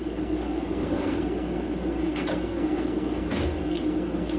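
Things being handled off camera while scissors are fetched: a couple of light clicks and one sharp knock about three and a half seconds in, over a steady low hum.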